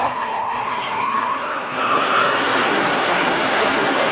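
A 200-horsepower, 1800 RPM electric motor spinning up on a soft start through a Flux Drive coupling to an induced-draft fan. A rising whine climbs steadily, and about two seconds in a steady rush of air builds as the fan comes up to speed.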